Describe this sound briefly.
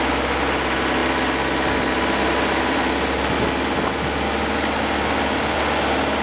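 Hürlimann D70 tractor's diesel engine running steadily as the tractor drives along.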